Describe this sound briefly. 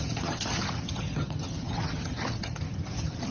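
A plastic courier mailer and packing tape crinkling and tearing as a parcel is pulled and cut open, with scissors cutting through the plastic and irregular sharp clicks throughout.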